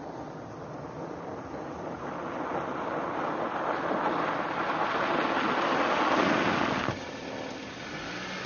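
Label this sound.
car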